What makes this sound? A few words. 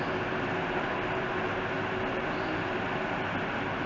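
background noise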